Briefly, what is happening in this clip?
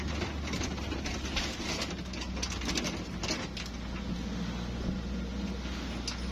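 A motor vehicle running: a steady low engine hum under an even rushing noise, with scattered light clicks and rattles.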